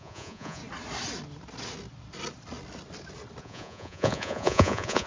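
Rustling and scraping as chickens are moved into a wire crate, then a quick run of sharp knocks and clatters about four seconds in.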